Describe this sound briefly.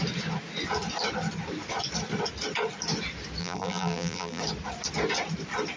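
Rain falling, with many irregular drops tapping at uneven intervals over a steady patter.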